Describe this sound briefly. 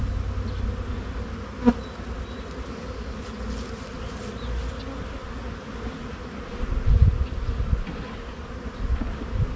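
A honeybee colony humming steadily from an open hive, with scattered sharp wooden knocks and clicks as frames are set down into the hive box.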